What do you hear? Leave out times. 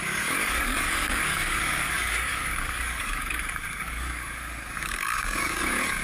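Dirt bike engine, heard from the rider's own bike, revving up and falling back repeatedly as it is ridden through snow, with a steady rushing noise over it.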